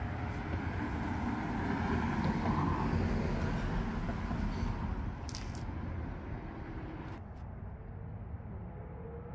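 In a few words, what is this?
car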